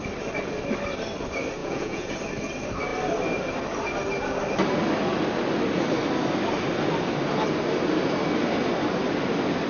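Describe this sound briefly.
Machinery running in a busy exhibition hall, a steady mechanical noise with a high whine, under the chatter of a crowd.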